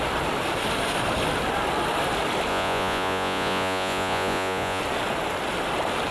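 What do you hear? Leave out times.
River rapids rushing steadily, an even churning of whitewater.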